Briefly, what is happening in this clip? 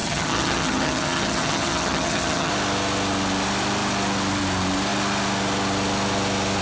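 Toro Personal Pace 22 lawn mower engine pull-started.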